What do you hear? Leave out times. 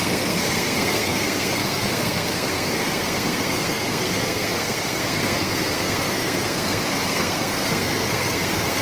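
Water of a small waterfall and stream cascading over rock ledges: a steady rushing noise that does not let up.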